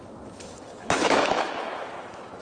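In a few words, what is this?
bang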